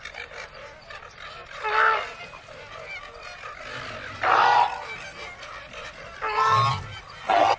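Flamingos honking: a handful of short, goose-like calls a second or two apart.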